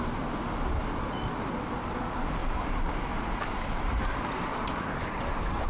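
Tram running along the track, heard from inside the passenger car: a steady rumble of wheels and running gear, with a few sharp clicks about halfway through.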